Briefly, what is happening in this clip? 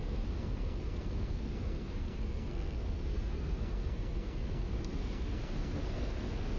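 Steady low rumble of wind buffeting the camera microphone by a river.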